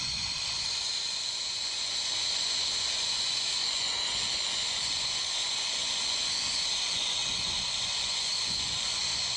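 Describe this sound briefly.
Brazing torch flame burning with a steady hiss while copper refrigerant line joints are brazed.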